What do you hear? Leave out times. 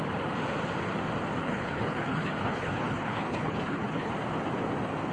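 Four Pratt & Whitney R-1830 Twin Wasp radial engines of a B-24J Liberator running steadily at taxi power.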